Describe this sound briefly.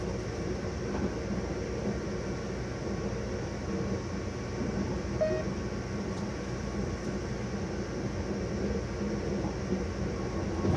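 Cab of an FS E652 electric locomotive under way: a steady running rumble with a few fixed whining tones on top.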